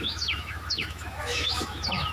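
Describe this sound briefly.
Small birds chirping faintly.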